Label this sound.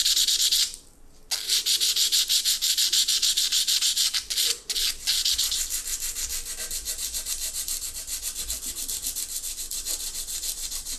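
hammer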